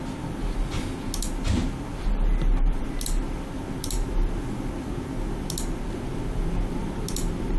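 Computer mouse clicking: several single sharp clicks, a second or more apart, over a low steady hum.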